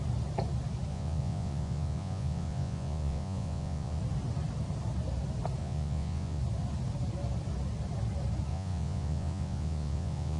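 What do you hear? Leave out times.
A steady low background rumble with a couple of faint clicks.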